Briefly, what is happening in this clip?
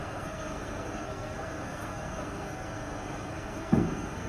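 Steady drone of the ferry M/V Esperanza Star's engines heard on board, a low hum under an even rush of noise.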